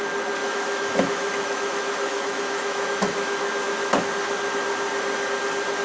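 Meter test probes being pushed into a UPS output outlet: a few small clicks and taps, the sharpest about four seconds in, over a steady electrical hum.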